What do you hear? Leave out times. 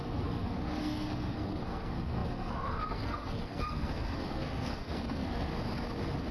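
Electric Joban Line train running at speed, heard from inside the carriage: a steady, loud rumble of wheels on the rails.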